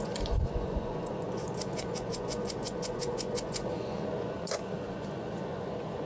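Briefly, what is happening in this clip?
Small stiff brush scrubbing soldering flux off a mouse circuit board in rapid short strokes, in two runs, over a steady fan hum.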